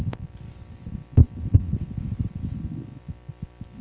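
Handling noise on a handheld microphone: low rumbling bumps as it is moved, with one sharp thump about one and a half seconds in, over a faint steady electrical hum.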